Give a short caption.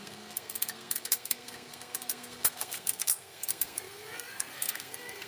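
Irregular metallic clinks and rattles of a steel combination wrench on the bolt and locknut of a three-point hitch sway-bar link as the nut is tightened.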